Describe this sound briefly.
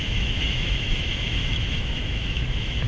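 Wind buffeting the microphone and a steady low rumble while riding a four-seat Poma chairlift uphill. A steady high whine drops in and out.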